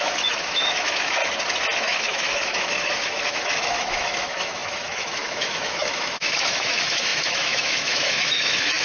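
Garden-scale model train running past on outdoor track: the locomotive's small electric motor whirring and the wagons' wheels rolling and ticking over the rails, steady throughout.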